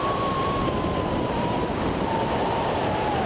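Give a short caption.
Loud, steady rush of wind on the camera's microphone in wingsuit freefall.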